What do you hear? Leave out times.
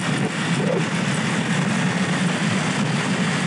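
50cc moped engine running steadily at cruising speed, heard from on the bike with a steady rushing noise of wind and road.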